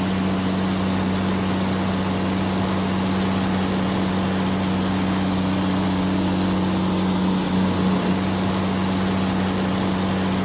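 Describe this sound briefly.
Engine sound running as a steady, even drone, laid over footage of a toy truck.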